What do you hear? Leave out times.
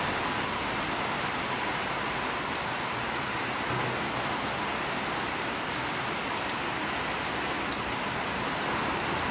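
Heavy rain falling steadily, splashing on wet ground.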